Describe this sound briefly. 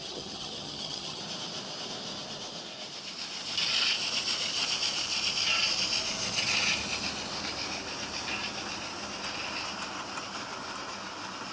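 HO-scale model train running on a layout, a steady whirring and rumbling hiss.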